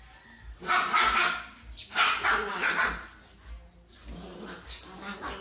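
Dogs barking as they play-fight, in two loud bouts of rapid barks about half a second in and just before the middle, then quieter.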